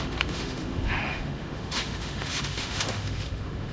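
Scuffing footsteps and sharp crackles on dry leaves and rock as people scramble up a rocky slope, over a steady low rumble on the microphone.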